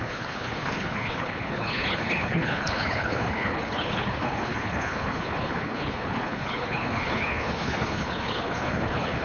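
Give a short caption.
Steady outdoor background noise with scattered clusters of short, high chirps.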